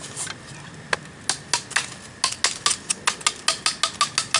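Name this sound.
bamboo chopping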